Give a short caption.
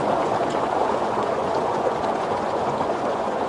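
Small stream of water running over rock with a steady rushing sound.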